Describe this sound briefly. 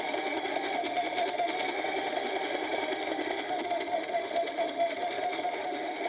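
Bernina sewing machine running steadily, stitching a straight side seam through canvas fabric.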